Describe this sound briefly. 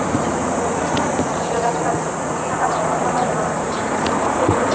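Outdoor summer ambience with a steady high-pitched insect drone.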